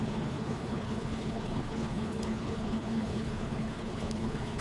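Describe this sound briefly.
Steady low electrical or machine hum with hiss, and a few faint clicks scattered through it.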